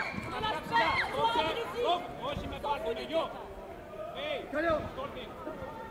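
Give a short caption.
Overlapping voices and chatter in a large hall, with several people calling out at once and no single clear speaker.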